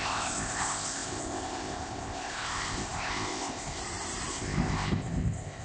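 ICE 3 high-speed electric train passing close at speed: a steady rush of wheels on rail and air with a high hiss on top, falling off about five seconds in as the last car goes by.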